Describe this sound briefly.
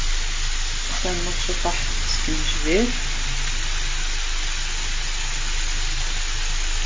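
Chopped greens sizzling steadily in a pot.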